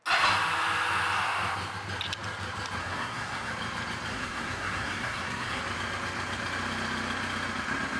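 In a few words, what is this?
motorcycle engine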